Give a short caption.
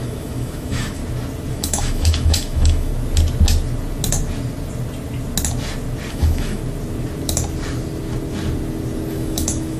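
Scattered, irregular clicks of a computer mouse and keyboard, faint and close, with a few clusters of dull low thuds on the desk.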